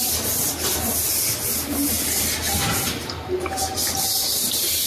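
Soft scraping and rubbing of a thin stick against a metal tin of sealer, in short repeated strokes, as the sealer is poured into brown wood stainer to thicken it.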